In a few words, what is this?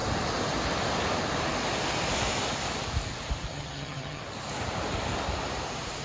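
ocean waves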